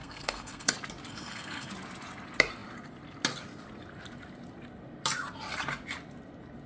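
A spoon stirring chicken pieces in a stainless steel pot, with scattered sharp clinks of the spoon against the pot, the loudest about two and a half seconds in.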